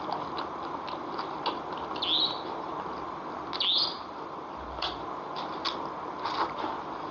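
Close-miked mouth sounds of a person eating spicy chicken feet and fried noodles by hand: wet lip smacks and clicks scattered throughout, with two short squeaky sucking slurps about two and three and a half seconds in, the second the loudest.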